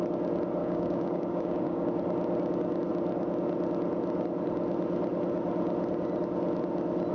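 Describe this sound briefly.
Steady machinery drone of a Great Lakes ship.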